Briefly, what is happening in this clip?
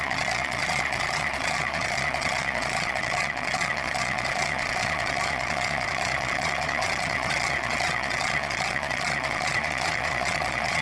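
Bedford TL truck's diesel engine turning on the starter.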